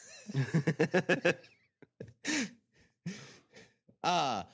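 A man laughing: a quick run of rhythmic 'ha-ha' pulses, then a few shorter breathy laughs and vocal sounds.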